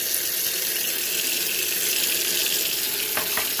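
Kitchen tap running in a steady stream into a stainless steel sink, a continuous hiss of water.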